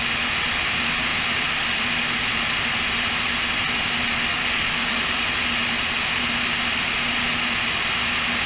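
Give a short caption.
Cessna O-2A's twin push-pull piston engines running steadily in flight, mixed with loud rushing wind over an under-wing GoPro.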